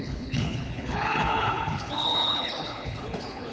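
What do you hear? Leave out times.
Volleyballs being hit and bouncing on a hardwood gym floor, with sharp smacks now and then, under players' voices and chatter in a large, reverberant gymnasium.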